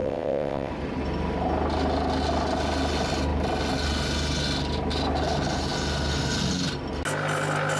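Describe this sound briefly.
Wood lathe motor spinning up.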